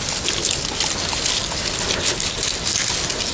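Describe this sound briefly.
Dry grass and reeds tangled in a landing net crackling and rustling.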